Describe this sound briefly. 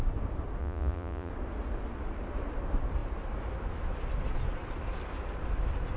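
Jet engine noise from a Boeing 747-8F's four GEnx-2B turbofans: a loud, steady noise heavy in the low end, with wind buffeting the microphone.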